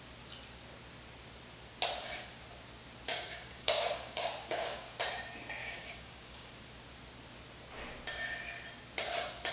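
Spoon clinking and scraping against a bowl as the last of a bowl of chili is scooped out. The short ringing clinks come in bunches: once about two seconds in, a run of five or six from about three to five seconds, and another run from about eight to ten seconds.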